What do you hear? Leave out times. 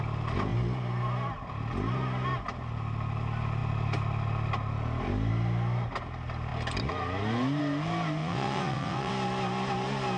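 Yamaha YXZ1000R SE's three-cylinder engine heard from the cab, revving up and down again and again as the machine crawls over rough trail. There are a few sharp knocks along the way.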